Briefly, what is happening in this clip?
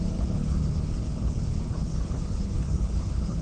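Steady street ambience: a constant low rumble of distant traffic with a faint, even high hiss above it.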